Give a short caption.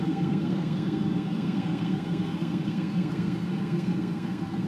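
Boeing 777-300ER cabin sound during a hard landing.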